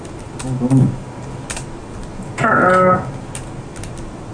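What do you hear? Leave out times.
Irregular light clicks and taps of small computer parts being handled during a desktop PC build.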